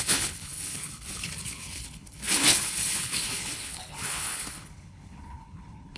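Plastic shopping bags rustling and crinkling in bursts as they are handled, the loudest about two and a half seconds in.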